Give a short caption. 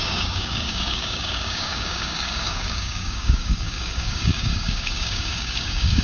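Garden-hose water rushing through a homemade sluice box's PVC spray bars and washing down the sluice over its ribbed mat: a steady rush that grows louder.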